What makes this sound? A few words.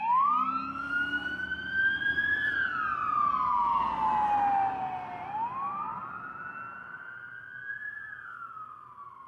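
siren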